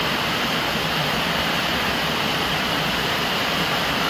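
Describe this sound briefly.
Steady rain, with rainwater pouring from a PVC downspout and splashing onto the lid of a large water jar: an even, unbroken rush of falling and splashing water.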